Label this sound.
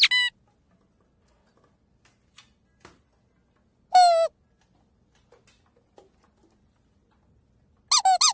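dog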